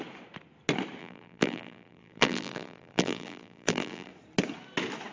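Gunshots in a staged WW2 battle, about one sharp report every three-quarters of a second, each trailing off in an echo, with a quick pair of shots near the end.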